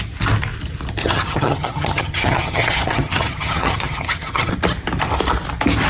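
Handling of a plastic ring binder and its laminated tracker pages: scattered light clicks, taps and rustles of paper and plastic, over a low steady rumble.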